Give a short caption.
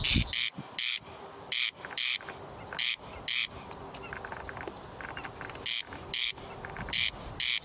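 Corn crake calling: a dry, rasping double note, crex-crex, repeated over and over in steady pairs, broken by a few short pauses.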